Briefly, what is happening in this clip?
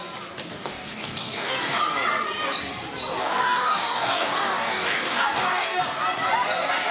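A basketball bouncing on a gym's hardwood floor during live play, with players' footfalls, and many spectators' voices talking and shouting that echo in a large hall.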